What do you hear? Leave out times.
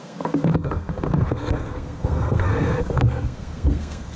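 Steady room hum.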